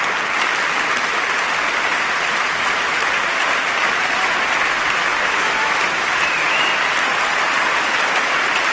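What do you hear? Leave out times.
Audience applauding steadily in a concert hall.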